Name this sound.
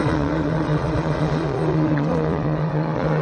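jet ski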